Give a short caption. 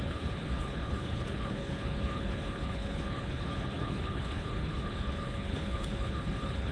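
Jet airliner's engines running at taxi power, heard from inside the passenger cabin: a steady low noise with a thin, steady whine over it. The sound shifts abruptly several times.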